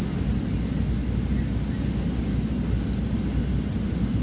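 Steady, low cabin roar of a Boeing 737-700 in flight on its descent to land: the CFM56 turbofan engines and the rush of air along the fuselage, heard from inside the passenger cabin.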